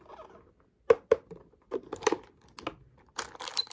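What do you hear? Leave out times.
Plastic packaging crinkling and tearing while small plastic toy pieces click and tap, in irregular bursts with pauses between.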